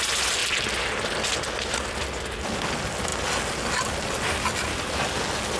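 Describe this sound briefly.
Red-marinated beef short ribs sizzling on a hot cooking surface.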